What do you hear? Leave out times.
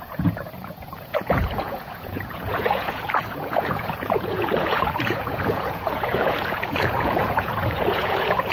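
Kayak paddle strokes: the blades dipping and splashing in calm water again and again, with a few sharp low thumps.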